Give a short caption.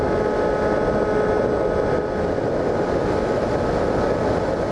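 Wind rushing past an onboard camera in flight, over the steady whine of an RC plane's electric motor and propeller.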